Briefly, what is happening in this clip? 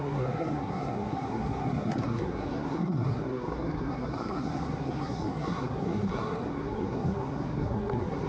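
Steady low rumble of a large RORO cargo ship's engines and its assisting tugboat.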